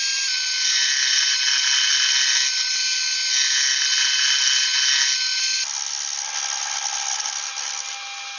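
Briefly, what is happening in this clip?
Milling machine cutting gear teeth into a metal gear blank with a disc-shaped gear cutter: a steady machine whine with several steady tones.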